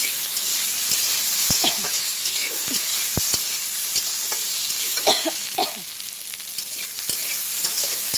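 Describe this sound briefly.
Potato sticks and spice paste sizzling in hot oil in a pan, stirred with a metal spatula that scrapes and knocks against the pan at irregular moments.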